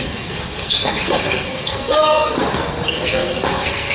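Tennis ball bounced on a hard court a few times by the server before serving, with sharp knocks the strongest about a second in. A brief voiced call sounds about two seconds in.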